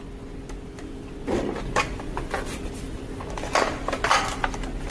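Plastic toy guns being handled: a few light, sharp clicks and knocks, most of them in the second half, over a faint steady hum.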